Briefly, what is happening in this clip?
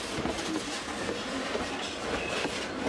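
Loaded ore gondola cars of a freight train rolling past close by, their wheels rumbling and clicking over the rail.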